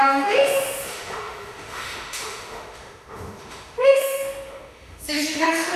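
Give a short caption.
A woman's voice talking in short phrases, words not made out, with pauses between them.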